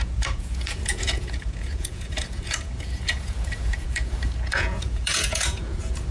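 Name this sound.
hand tool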